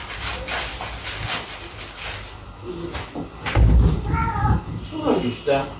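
A heavy thump about four seconds in, followed by a few short, high-pitched vocal sounds whose pitch bends up and down.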